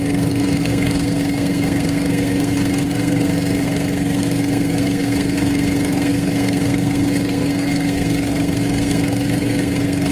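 A motor running steadily at an unchanging pitch, cut off abruptly near the end.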